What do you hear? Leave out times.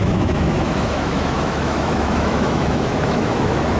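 Wind rumbling on the microphone over the steady drone of a distant Cessna 182A's single piston engine as it rolls along the runway.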